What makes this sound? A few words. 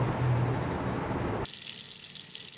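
water tap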